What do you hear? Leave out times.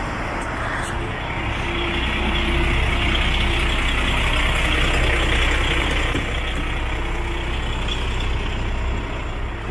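Truck's Paccar MX diesel engine idling with a steady low hum.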